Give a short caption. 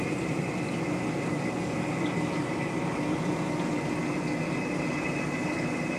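Steady hum and water noise of a reef aquarium's circulation pumps and flowing water, with a few constant whining tones.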